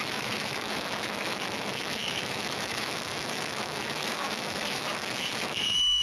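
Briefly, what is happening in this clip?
Police touring motorcycles rolling past at walking pace, engines running over a steady hiss.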